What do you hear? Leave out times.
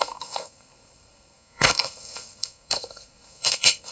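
Plastic DVD case being handled and opened.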